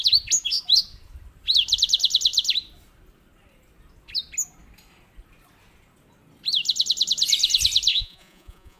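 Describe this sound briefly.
Grey singing finch (white-rumped seedeater) singing in bursts of quick, high twittering phrases with short pauses between them. Several phrases end in fast, even trills, the rolls prized in this bird.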